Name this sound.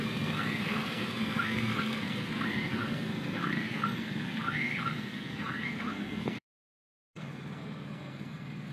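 car alarm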